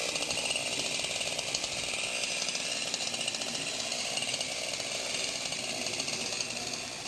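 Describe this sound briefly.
A large two-stroke Husqvarna chainsaw.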